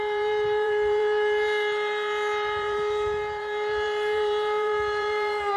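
E57 electromechanical siren sounding the fire-brigade alarm that calls out the volunteer firefighters. It holds one steady tone, then starts falling in pitch near the end as the rotor winds down.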